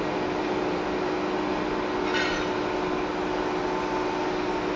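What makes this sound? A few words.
machinery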